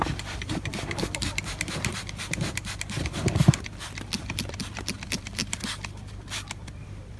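Hand trigger spray bottle being worked: a run of irregular short clicks and spritzes, then two louder hissing sprays near the end.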